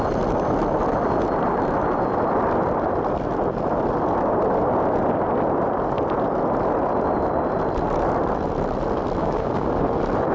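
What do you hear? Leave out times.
Wind buffeting the microphone of a bicycle descending a mountain road at speed.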